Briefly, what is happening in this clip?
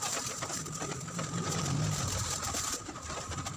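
Coconut-shell charcoal pieces clinking and rattling as they are scooped by hand into small plastic bags, with plastic bag rustling.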